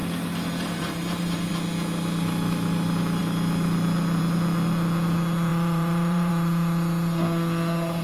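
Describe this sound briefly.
A few light taps and clicks.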